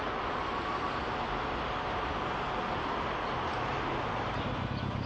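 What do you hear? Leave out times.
Steady road traffic: many cars and vans driving along a city road, a continuous hum of engines and tyres.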